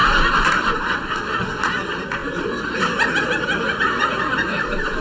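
Audience laughing in a theatre, loudest at the start and slowly dying down.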